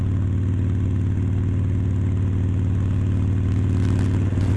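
Harley-Davidson Sportster 1200 Forty-Eight's air-cooled V-twin running at a steady cruising speed, its pitch holding level, heard from the rider's seat.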